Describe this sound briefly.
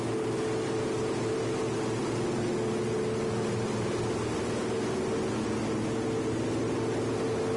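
Cable-laying ship's machinery running below decks: a steady, loud drone with several constant hum tones layered in it.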